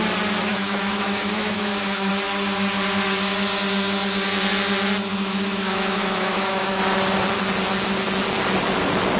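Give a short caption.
Hexcopter's electric motors and propellers humming steadily, heard from the camera on board.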